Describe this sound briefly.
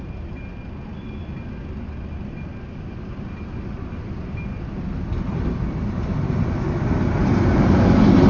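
A pair of ČD Cargo class 742 diesel-electric locomotives approaching and passing close by at the head of a container freight train.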